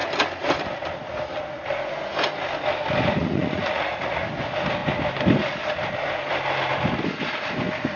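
Yanmar YB451 mini excavator working: its diesel engine runs steadily under a constant whine, with repeated clanks and knocks as it swings and moves damp dirt with the bucket.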